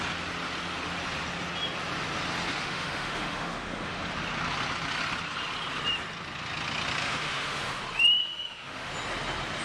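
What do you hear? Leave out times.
Road traffic heard from inside a vehicle: heavy army trucks' engines running close by over steady road noise.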